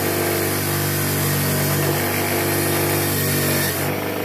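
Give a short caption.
Bench grinder motor running steadily with a wire wheel spinning on its spindle.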